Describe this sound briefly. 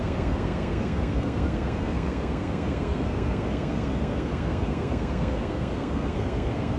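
Steady rushing of river water at a weir, with a few faint short high chirps.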